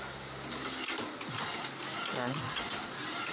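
DTF inkjet printer printing: the print-head carriage shuttles across with a steady motor whir, punctuated by several sharp clicks.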